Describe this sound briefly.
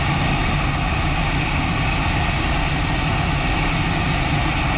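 Steady rush of airflow over a DG-800 glider's cockpit canopy in flight, heaviest at the low end, heard from inside the cockpit with wind buffeting the microphone.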